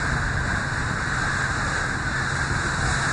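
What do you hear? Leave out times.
Steady rush of wind and water on the open deck of a passenger boat under way, with the low steady drone of the boat's engine underneath.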